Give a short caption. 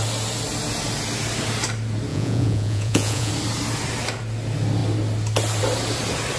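Hot-water extraction carpet cleaner running, its vacuum wand pulled in strokes across carpet. A steady low hum runs under a loud rushing hiss that cuts in and out several times, with a click at each change.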